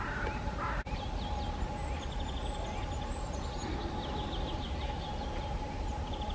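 Forest songbirds singing: short, rapid trills repeated every second or two, with softer chirps early on. Under them run a steady low rumble and a faint steady hum.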